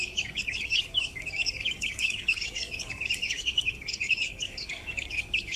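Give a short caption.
A brood of young chicks peeping together.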